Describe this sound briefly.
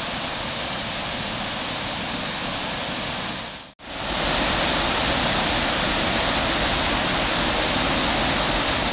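Steady rush of water from a creek and a partly frozen waterfall.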